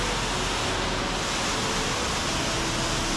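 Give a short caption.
Waterfall plunging down beside the open side of a roadside avalanche gallery, a steady rush of falling water heard up close, with a deep rumble underneath.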